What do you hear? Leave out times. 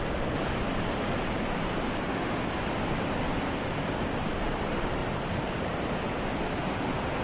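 Swollen, muddy mountain river rushing steadily in a continuous wash of water noise.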